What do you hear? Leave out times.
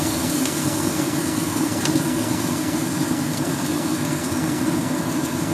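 Chopped ingredients frying in hot oil in a wok and being stirred with a metal spatula.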